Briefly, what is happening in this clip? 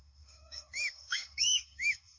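Canada geese honking.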